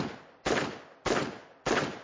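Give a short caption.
CMMG Anvil semi-automatic rifle in .458 SOCOM fired rapidly with a magazine of mixed loads: ten loud shots.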